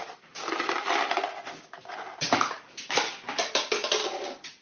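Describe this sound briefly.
After a quiet start, a dog moves about excitedly on a tiled kitchen floor, with scuffling and sharp clicks, eager for a promised treat.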